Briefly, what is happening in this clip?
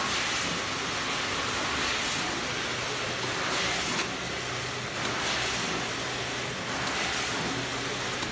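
Packaging line running: steady machine noise of a vertical form-fill-seal packing machine fed by a multihead weigher.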